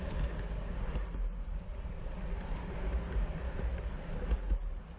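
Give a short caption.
LGB G-scale model train running along outdoor track: a steady rumble of wheels rolling on the rails with the hum of the electric motors, picked up by a camera riding on the train.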